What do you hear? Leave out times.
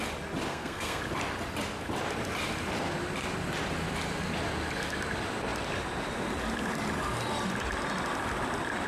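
Street traffic heard from a moving electric scooter under an elevated subway line.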